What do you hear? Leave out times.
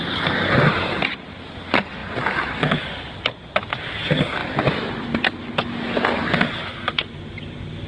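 Skateboard wheels rolling on concrete, broken by repeated sharp clacks of boards popping and landing, and the scrape of a board grinding a curved ledge and a rail.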